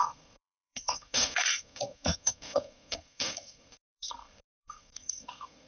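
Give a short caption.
Computer keyboard keys being pressed in irregular clicks.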